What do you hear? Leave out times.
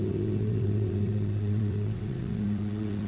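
Dixie Chopper zero-turn mower's engine running steadily under load, its low, even note dipping and picking up slightly as it works across the lawn.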